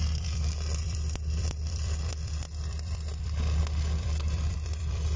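Stick (SMAW) welding arc crackling and sizzling steadily during an overhead weld on pipe, with a few sharp pops and a steady low hum underneath.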